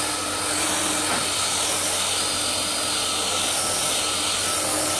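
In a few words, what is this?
belt sander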